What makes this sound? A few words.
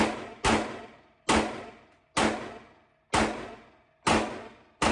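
pistol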